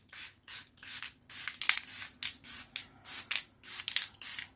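Pump-spray bottle of glow setting mist being sprayed at the face over and over: a quick series of short hissy spritzes, about three a second.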